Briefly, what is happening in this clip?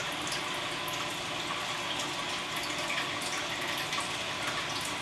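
Aquarium air curtain bubbling: a steady stream of air bubbles rises and bursts at the water surface, a constant bubbling and trickling with scattered small drips and pops.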